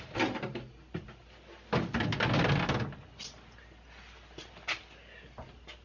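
Plastic tote holding bagged bacon being slid onto a refrigerator shelf, with scraping and rustling of plastic and a few light knocks as the totes and shelves are handled.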